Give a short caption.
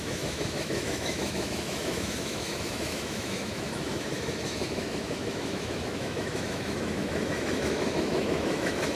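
Cars of a mixed freight train rolling past: a steady rumble of steel wheels on rail with rapid clicking as the wheels cross the rail joints.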